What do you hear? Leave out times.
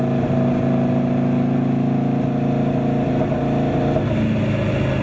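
Turbocharged Harley-Davidson V-Rod V-twin running under load on a chassis dyno. Its pitch creeps slowly up.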